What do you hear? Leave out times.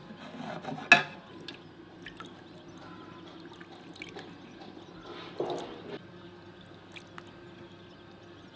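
Knife cutting through set milk curd in an aluminium pot.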